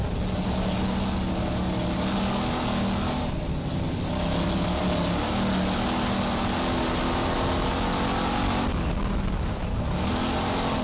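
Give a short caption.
Dirt-track race car engine at racing speed, heard loudly from inside the cockpit.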